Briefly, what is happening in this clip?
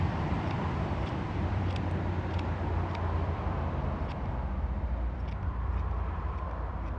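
Electric beard trimmer running close to the microphone, a steady low buzz that slowly fades, with faint ticks as it cuts through the beard.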